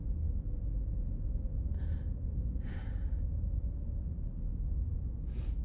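A woman's breathing: a quick sharp breath about one and a half seconds in, a longer breath out straight after, and another short breath near the end, over a steady low rumble.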